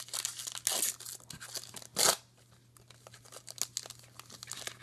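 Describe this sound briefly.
Foil wrapper of a Topps Star Wars Galactic Files trading-card pack crinkling and being torn open by hand.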